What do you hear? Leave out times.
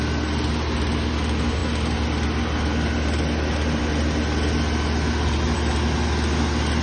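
Outdoor air-conditioning condenser unit running, a steady low hum with a faint high tone above it.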